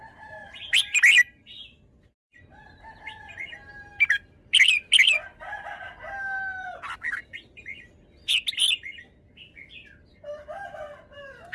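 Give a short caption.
Red-whiskered bulbul singing: short phrases of chirping, warbling notes.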